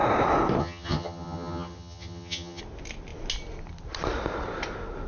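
Metal spanners and sockets clicking and clinking as they are handled and picked out of a plastic socket-set case: scattered light clicks, with one sharper clink that rings briefly near the end.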